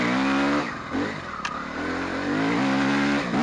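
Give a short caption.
TM Racing EN 250 F enduro motorcycle's single-cylinder four-stroke engine being ridden hard, its pitch rising and dropping again and again as the throttle is opened and closed, with about a dozen loud surges.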